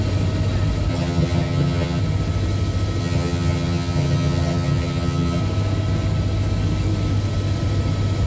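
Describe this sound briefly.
Helicopter running on the ground with its main rotor turning, heard from inside the cabin: a loud, steady deep drone with a steady whine above it.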